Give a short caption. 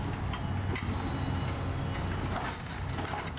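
Hydraulic excavator's diesel engine running.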